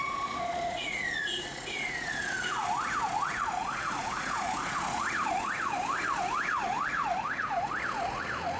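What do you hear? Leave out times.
Emergency vehicle sirens.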